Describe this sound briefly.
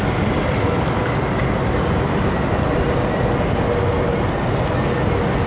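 Steady low rumble and drone of industrial machinery at a harbour grain terminal.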